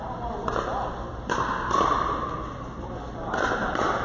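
Pickleball play: a few sharp hollow knocks of a plastic ball off paddles and the court, spaced irregularly.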